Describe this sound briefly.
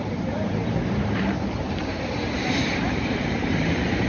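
Street ambience: a steady low rumble of wind on the phone's microphone over light road traffic, with faint voices of passers-by.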